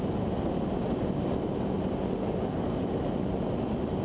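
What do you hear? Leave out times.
North Wing Maverick 2 ultralight trike's engine and pusher propeller running steadily at cruise, a constant loud drone.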